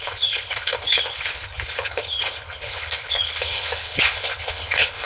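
Pigs feeding in straw bedding: rustling straw and rapid chewing clicks, with four short high bird chirps in the first half and two sharp knocks near the end.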